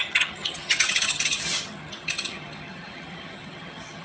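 A woman laughing breathily, mixed with a quick run of small clicks and rattles over the first two seconds. After that only a faint steady hum remains.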